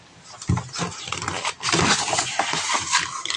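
Starting about half a second in, soft irregular rustling and handling noise from the paper page of a picture book being turned.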